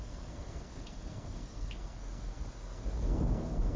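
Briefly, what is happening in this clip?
Steady rain falling in a thunderstorm.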